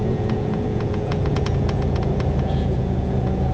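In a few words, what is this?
bus engine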